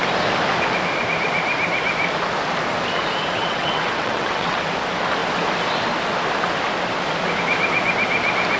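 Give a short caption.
Steady rush of a flowing river.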